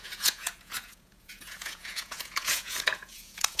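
A paper packet of powdered Rit dye being handled and opened: a quick run of crisp clicks and rustles, in two bursts.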